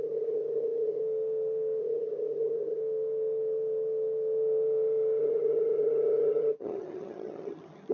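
Electric keyboard holding one steady note for about seven seconds. The note stops abruptly and a few shorter notes follow, each lower than the last.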